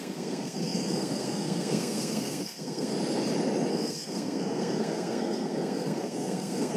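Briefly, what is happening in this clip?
Four sharp clicks of a camping gas stove's igniter.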